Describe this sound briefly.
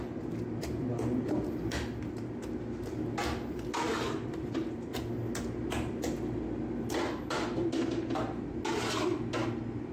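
A hand works raw chicken pieces through thick wet batter in an aluminium roasting pan, with irregular clicks and knocks against the metal pan over a steady background hum.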